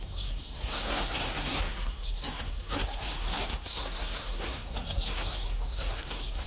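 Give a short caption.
Clear plastic bag crinkling and rustling as hands handle it and pull it down over a potted cutting, with scattered small crackles and louder rustles now and then.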